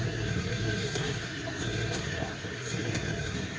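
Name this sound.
engine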